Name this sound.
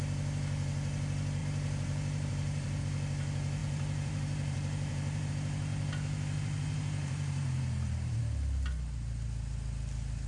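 car engine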